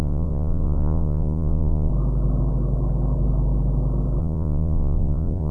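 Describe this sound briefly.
Steady low hum that does not change.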